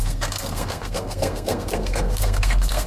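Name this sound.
newspaper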